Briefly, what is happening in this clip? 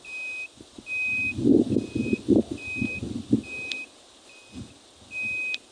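Handheld GILDA RADAR long-range locator beeping.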